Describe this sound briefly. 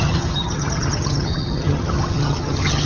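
Steady low wind rumble on the microphone outdoors.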